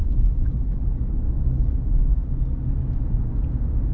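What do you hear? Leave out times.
Car driving: a low, steady rumble of road and engine noise.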